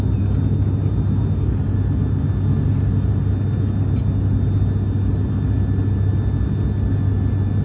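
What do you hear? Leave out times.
Cabin noise of an ATR 72-600 turboprop airliner in flight: the steady low drone of its Pratt & Whitney PW127 engines and propellers, under an even rush of air, with a faint steady high whine.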